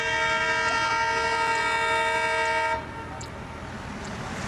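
Indian Railways locomotive air horn blowing one long steady chord that cuts off sharply about three seconds in. The running noise of the train follows, growing a little louder toward the end.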